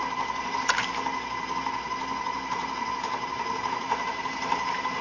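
Electric stand mixer running steadily, its paddle beating butter and granulated sugar together to cream them; a brief click about a second in.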